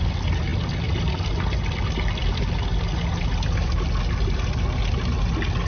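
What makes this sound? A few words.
running water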